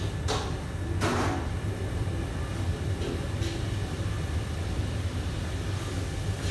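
Commercial kitchen background: a steady low rumble from the extraction hood and fans, with a few short clatters of utensils and cookware and a brief louder rush about a second in.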